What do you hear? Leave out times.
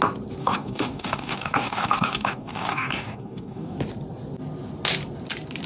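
A utensil mixing and mashing garlic butter in a stainless steel bowl: several sharp metallic clinks against the bowl, with soft scraping and squishing in between.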